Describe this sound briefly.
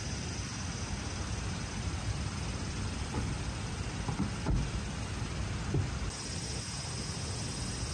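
Summer forest ambience.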